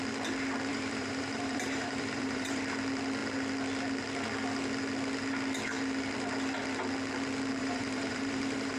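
Spatula scraping and knocking against a metal kadai as a thick curry is stirred, a few short scrapes a second or two apart. A steady low hum runs underneath.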